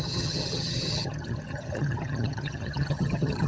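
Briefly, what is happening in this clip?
Scuba diver breathing on a regulator, heard muffled through an underwater camera housing.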